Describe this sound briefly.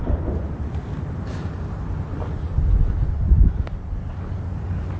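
Footsteps on dry grass and dirt with irregular thumps and a few sharp clicks from the handheld camera.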